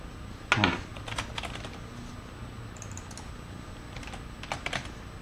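Computer keyboard being typed on: short runs of key clicks with pauses between them, the loudest keystroke just before a second in.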